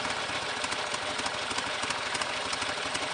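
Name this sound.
motorcycle engine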